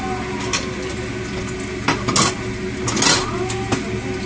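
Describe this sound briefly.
Metal kitchenware clinking as a steel ladle and pot lid knock against steel pots and a wok: about six sharp clinks, some with a short ring.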